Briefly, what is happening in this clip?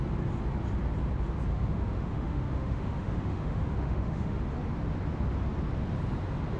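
Steady low rumbling noise of a vehicle in motion.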